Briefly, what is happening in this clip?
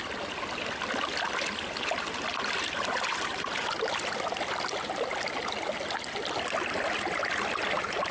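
Shallow stream running over rocks, a steady trickling rush of water, with many small clicks and splashes mixed in.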